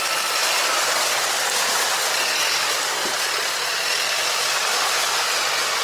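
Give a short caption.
An off-road 4x4's engine running as it drives, against a continuous hiss of noise.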